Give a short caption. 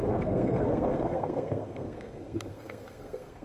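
A diver's exhaled air bubbling underwater, heard through the camera housing.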